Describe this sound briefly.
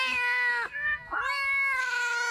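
Domestic cats meowing loudly, about a dozen short, drawn-out meows in quick succession with barely a pause between them.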